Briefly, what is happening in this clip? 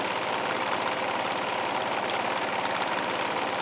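Motorboat engine running steadily with the boat under way, an even, unchanging drone.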